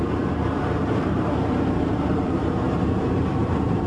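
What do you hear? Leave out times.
Steady engine noise of a jet aircraft taking off with rocket-assisted take-off units, growing slowly louder as it climbs away.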